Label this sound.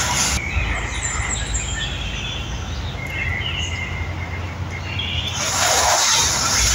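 rain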